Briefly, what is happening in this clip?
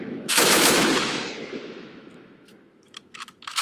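Savage-made Lewis light machine gun in .303 British firing three short bursts.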